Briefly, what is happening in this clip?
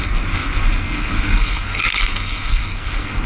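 Snowboard sliding through powder snow.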